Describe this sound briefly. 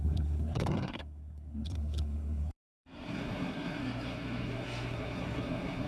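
Car cabin rumble from the engine and tyres on a dirt trail.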